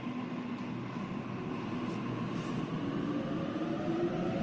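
Sydney Trains Waratah (A set) double-deck electric train pulling away from the platform, its running rumble rising with a motor whine that climbs in pitch from about two and a half seconds in as it gathers speed.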